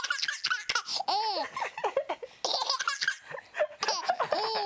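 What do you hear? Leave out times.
Baby laughing hard in repeated bouts: quick breathy pulses broken by high squeals that rise and fall.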